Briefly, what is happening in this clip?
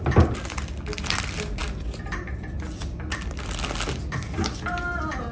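Clear plastic packaging bags crinkling and rustling as scrunchies are handled and pressed into them.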